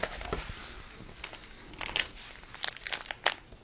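Plastic packaging crinkling and rustling as it is handled in short, irregular rustles, with a sharper click about three and a half seconds in.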